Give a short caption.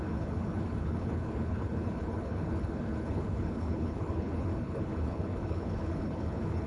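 A small airplane's engines and rushing airflow heard inside the cockpit during takeoff, a steady loud noise.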